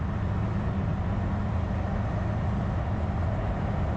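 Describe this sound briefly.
Onboard sound of a Kinki Sharyo electric light-rail car running steadily: a constant low rumble of wheels on track, with faint steady tones over it.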